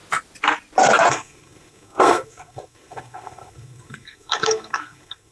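Colored pencil working on paper: a few faint, short scratchy strokes, with one sharp click about two seconds in.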